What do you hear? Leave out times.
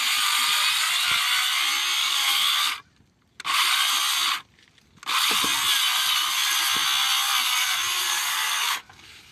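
DeWalt cordless circular saw cutting through asphalt shingles and roof decking, in three runs.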